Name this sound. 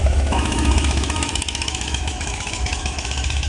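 go-kart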